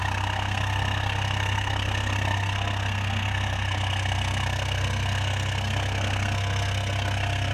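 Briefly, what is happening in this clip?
Amphibious Combat Vehicle's diesel engine running at low speed, a steady low drone with a whine above it.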